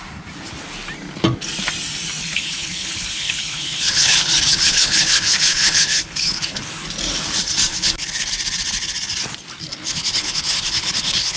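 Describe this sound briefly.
Rusty wheel hub face being scrubbed clean, with bursts of quick scratchy back-and-forth strokes that start and stop repeatedly.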